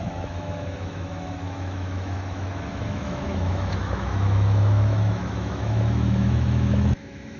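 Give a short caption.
A classic car's engine running with a steady low rumble that grows louder.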